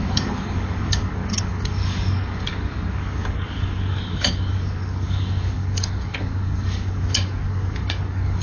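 Scattered light metallic clicks and taps of a spanner and nut against an outboard's lower engine-mount bolt as the nut is fiddled into place, two of them louder, over a steady low hum. A bird chirps near the end.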